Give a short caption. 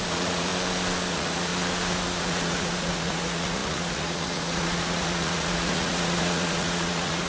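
Electric brushless motor (Turnigy 50-55) spinning a 15x10 APC propeller on a radio-control P-51 Mustang in flight, heard from a camera on the plane: a steady propeller drone with wind rushing over the microphone.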